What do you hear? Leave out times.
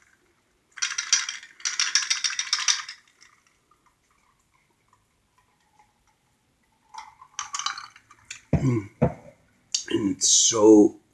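A person drinking at the table.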